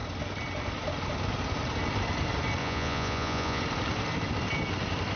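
Dual-sport motorcycle engine running steadily while the bike rolls slowly.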